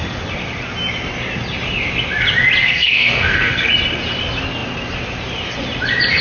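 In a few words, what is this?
bird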